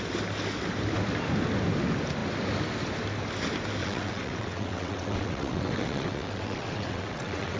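Small sea waves washing against shoreline rocks, with a steady low hum underneath.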